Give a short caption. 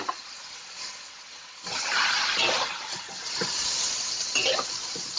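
Duck pieces and radish chunks sizzling in a hot wok, stir-fried with a metal spatula that scrapes and clacks sharply against the wok again and again.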